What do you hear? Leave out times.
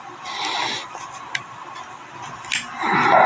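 Scattered small metallic clicks and taps, with a few short scrapes, from handling a clock's mainspring barrel and its arbor with pliers and a pointed tool.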